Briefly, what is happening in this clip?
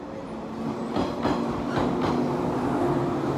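JR 185 series electric train pulling out and gathering speed past the platform, its wheels clacking over rail joints in irregular knocks.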